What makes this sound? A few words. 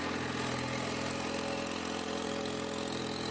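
car engine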